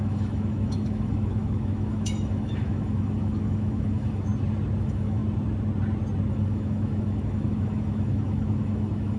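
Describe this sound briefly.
Steady low hum and rumble of a glassblowing workshop, with a few faint clicks.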